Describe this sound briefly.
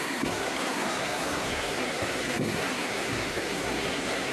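A stream running steadily, a constant rush of water, with a few soft thumps at intervals.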